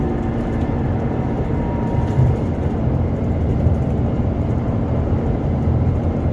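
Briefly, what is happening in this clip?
Alexander Dennis Enviro 400 double-decker bus on a Trident chassis, heard from inside the passenger saloon while driving.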